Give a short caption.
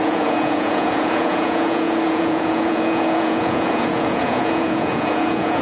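Ship's machinery running below deck: a steady hum with several constant tones over an even machine noise.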